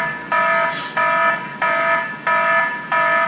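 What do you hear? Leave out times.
Mobile phone ringtone.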